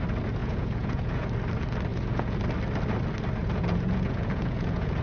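Rain falling on a car's roof and windows, heard from inside the cabin: an even hiss dotted with many small drop ticks, over a low steady hum.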